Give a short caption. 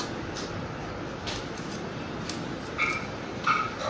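Raw chicken being sliced by hand on a boti, a fixed curved floor blade, with a few faint clicks of the cuts over a steady background hiss.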